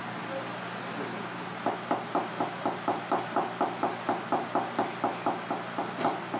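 Misono chef's knife slicing a cucumber into thin rounds, the blade knocking on the cutting board in a quick, even run of about four strokes a second that starts about two seconds in.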